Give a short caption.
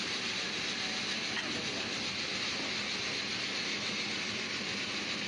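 Saree butta-cutting machine running, a steady even mechanical noise.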